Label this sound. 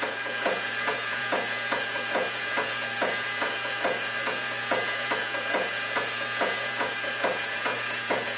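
wooden gears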